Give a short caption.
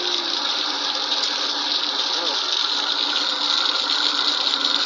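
Truck-mounted liquid transfer pump running steadily, with a jet of liquid spraying from its open port and splashing onto wet concrete.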